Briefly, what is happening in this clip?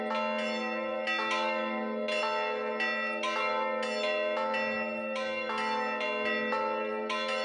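Three church bells swinging on their yokes and ringing together in full peal, struck in a dense, irregular jumble.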